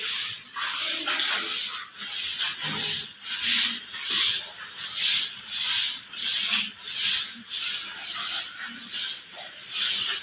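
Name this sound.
broom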